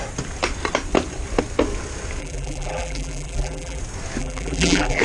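Mountain bike being pushed and handled over rocks, giving a few scattered sharp clicks and knocks, with a louder clatter about four and a half seconds in.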